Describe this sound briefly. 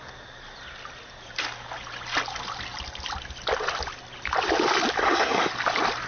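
Hands splashing and swishing in shallow pond water while rinsing fish pieces and a bowl. Scattered short splashes.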